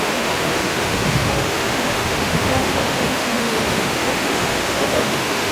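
Tall waterfall plunging down a rock face, a steady, even rush of falling water.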